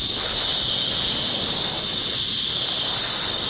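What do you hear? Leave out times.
Zip line trolley pulleys running along the steel cable, a steady high whine, with wind rushing over the camera microphone.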